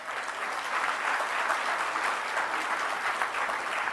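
Large audience applauding, the clapping swelling over the first second and then holding steady.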